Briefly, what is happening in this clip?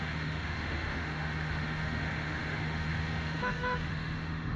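Engine of a Can-Am Spyder F3S, a Rotax 1330 three-cylinder, running steadily at cruising speed under heavy wind and road noise.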